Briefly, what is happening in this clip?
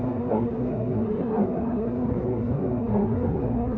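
Onboard running sound of a Seibu 30000 series electric train at speed: steady wheel-on-rail rumble with a constant hum and occasional clicks. The air conditioning adds a little noise.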